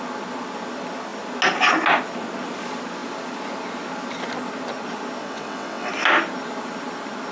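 Steel parts clinking against each other on a milling-machine vise while a stop block is set up: three quick clinks about one and a half seconds in, then one louder single knock about six seconds in, over a faint steady hum.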